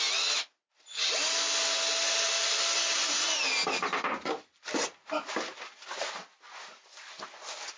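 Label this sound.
cordless drill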